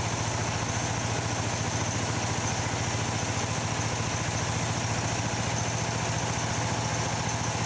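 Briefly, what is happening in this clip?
Mobile rice mill's engine and milling machinery running steadily while rice is fed into the hopper.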